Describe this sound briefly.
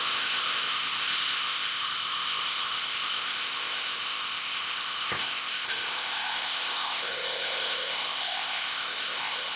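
Vertical band sawmill cutting lengthwise through a pine cant as the carriage feeds it past the blade: a steady, high-pitched sawing hiss.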